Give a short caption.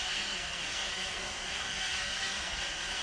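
DJI Phantom 3 Professional quadcopter's four propellers giving a steady whirring buzz as it hovers and moves about. The tone wavers slightly in pitch as the motors adjust to hold the drone in place.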